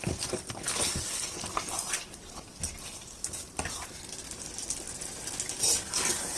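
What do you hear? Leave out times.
Thick palm oil stew frying and sizzling in a stainless steel pot while a spatula stirs through it, with scattered clicks. Late on, a single dull thud stands out as the loudest sound.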